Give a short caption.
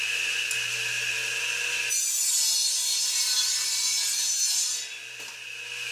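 Radial arm saw running with a steady motor whine while its blade cuts pallet wood into triangle pieces.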